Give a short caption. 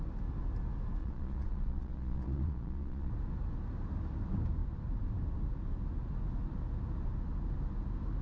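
Skoda Octavia's 1.9 TDI four-cylinder turbodiesel engine running along with tyre and road noise as the car drives through town, a steady low drone.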